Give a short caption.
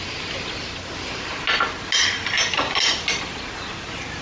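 Hand wrench working the riser bolts: short, irregular runs of sharp metallic clicks and clinks as the bolts are snugged down.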